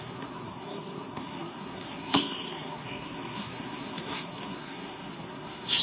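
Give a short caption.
Plastic trim-removal tool prying at the push-in clips of a 2018 Camaro SS's trunk trim cover.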